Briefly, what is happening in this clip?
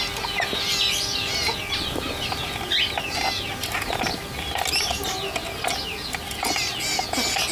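Rose-ringed parakeets chirping in fast, high-pitched chatter, with chickens clucking in the background and occasional sharp taps.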